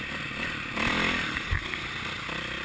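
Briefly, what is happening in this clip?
KTM 450 dirt bike's four-stroke single-cylinder engine under way, revving up and down as it is ridden over rough ground, with knocks and rattles from the bike over bumps.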